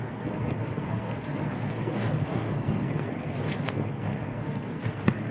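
Wind rumbling on the microphone, with a few short crackles and rustles from a nylon mesh sack being handled.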